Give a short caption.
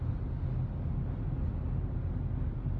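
Steady low rumble of a ferry underway, heard from on board: an even engine drone with rushing noise over it, no breaks or distinct events.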